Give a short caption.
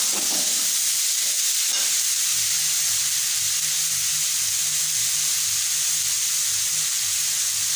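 Onions and spices frying in hot oil in a kadhai, sizzling steadily.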